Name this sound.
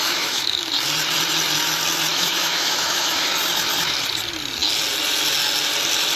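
angle grinder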